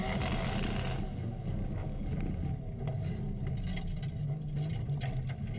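Nissan Silvia's RB inline-six engine running hard under load while the rear tyres spin, first on tarmac in smoke, then on gravel. A loud hiss of wheelspin drops away about a second in, leaving mainly the engine's steady low note.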